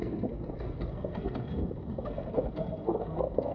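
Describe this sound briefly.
Wind buffeting the microphone in paramotor flight: a rough, uneven low rumble with no clear engine tone standing out.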